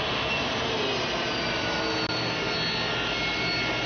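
SawStop table saw running steadily while ripping a 3/4-inch plywood board along the fence.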